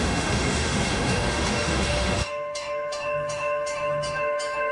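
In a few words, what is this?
crossing bell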